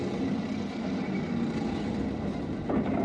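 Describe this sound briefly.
Loud, steady mechanical rumble like heavy engines running, part of a projection show's soundtrack played over loudspeakers.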